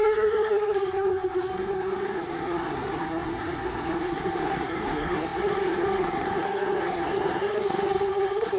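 FPV quadcopter's motors and propellers whining as it flies, recorded by its onboard camera. The pitch wavers, dipping a little around the middle and climbing back.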